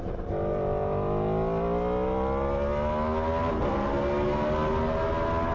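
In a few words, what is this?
motorcycle engine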